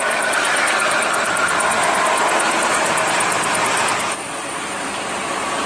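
Buses and cars passing on a toll road at speed: a steady rush of tyre and engine noise. It drops suddenly and changes about four seconds in.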